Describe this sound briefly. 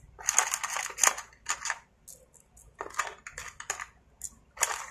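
Steel bolts and small metal chainsaw parts clinking and rattling against each other in a plastic tub as fingers rummage through them, in a string of short, irregular clatters.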